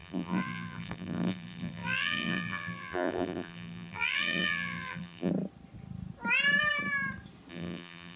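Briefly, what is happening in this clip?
Domestic cats meowing repeatedly to beg for food.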